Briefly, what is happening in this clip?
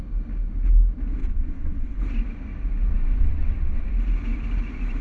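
Toyota Land Cruiser driving over desert sand dunes: a steady engine and tyre rumble with a heavy low drone that swells and eases a little as it goes.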